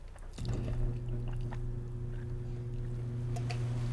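A steady low hum with a flat, unwavering pitch starts about half a second in and holds, with a few faint clicks over it.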